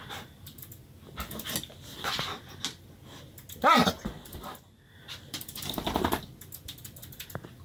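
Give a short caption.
Canadian Eskimo dog vocalizing while rolling on its back.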